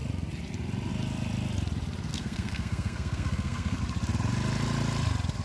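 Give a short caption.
Small motorcycle engines running while riding along a muddy dirt road.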